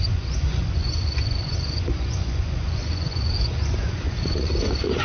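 An insect calling in high, even trills, each about a second long, repeating about every one and a half seconds, over a steady low rumble. A short, rough burst of sound comes near the end.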